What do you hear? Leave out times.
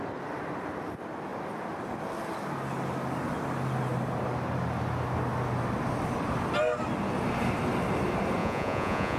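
Melbourne Metro electric suburban train running past.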